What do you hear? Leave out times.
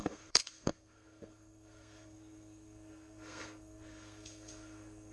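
Airsoft guns firing in short rapid bursts of sharp snapping shots, about five bursts.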